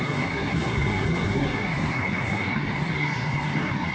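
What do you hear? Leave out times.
A steady mechanical drone with a low hum and a faint constant high whine.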